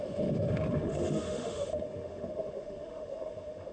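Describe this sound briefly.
Scuba breathing through a regulator, heard muffled through an underwater camera housing.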